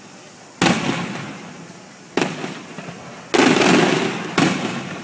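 Aerial firework shells bursting overhead: about five sharp booms a second or so apart, each dying away slowly, with a longer, louder burst about three and a half seconds in.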